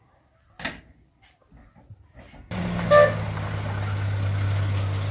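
A quiet stretch with a single sharp click about half a second in, then a steady low motor hum that starts abruptly about halfway through, with a brief squeak just after it begins.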